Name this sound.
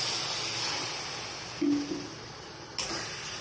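frying pan sizzle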